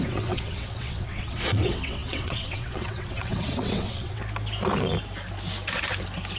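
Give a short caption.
Small birds chirping with quick falling notes over a steady low hum, broken by a few sharp knocks.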